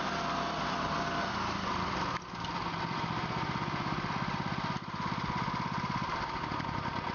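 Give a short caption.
BCS 749 walk-behind tractor's 13-horsepower Honda gas engine running steadily under load while its Berta 26-inch flail mower chops through dry cornstalks and vines.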